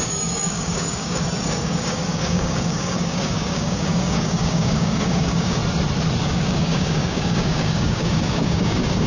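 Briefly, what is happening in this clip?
Medical helicopter starting up: the turbine's high whine climbs in pitch.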